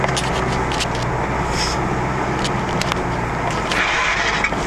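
4x4's engine running at low revs, heard inside the cab while it drives slowly over a rough dirt trail, with scattered clicks and knocks from the bumps and a brief hiss about four seconds in.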